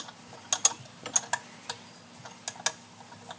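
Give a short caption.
Light metallic clicks and rattles of a T-handle tap wrench and tap turned by hand in a Stihl MS 260 chainsaw's screw hole, cutting threads for a Time-Sert insert.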